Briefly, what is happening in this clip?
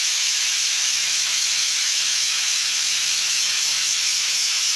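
Compressed-air spray gun hissing steadily and without a break as it sprays chrome-effect coating.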